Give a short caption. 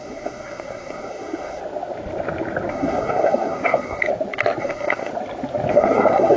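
Scuba regulator exhalations heard underwater.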